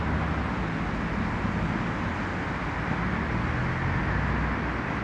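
Steady outdoor town ambience: a low, even hum of distant road traffic.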